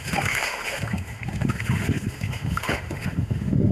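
Wind rumbling on the microphone, with water splashing in the shallows as small fish are slid back into the lake by hand.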